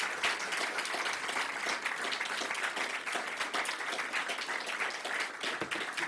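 Audience applauding steadily: many hands clapping together in a dense patter.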